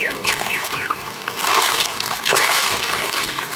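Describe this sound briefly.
A crowd of fish thrashing and splashing at the water's surface in a feeding frenzy.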